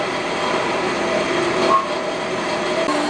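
Horizontal metal-cutting bandsaw running, its blade cutting through the quarter-inch steel wall of a CO2 tank. The sound is steady, with a lower steady tone joining about three seconds in.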